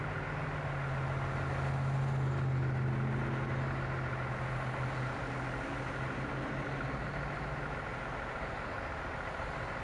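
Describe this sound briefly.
Heavy vehicle engines idling steadily in stopped highway traffic.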